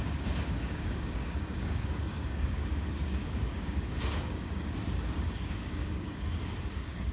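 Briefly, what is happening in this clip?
Freight train cars rolling past at close range, a steady heavy rumble of wheels on rail with a couple of sharp clanks.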